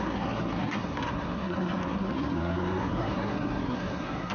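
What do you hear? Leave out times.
JCB backhoe loader's diesel engine running steadily as the machine pushes its front bucket through brush and saplings.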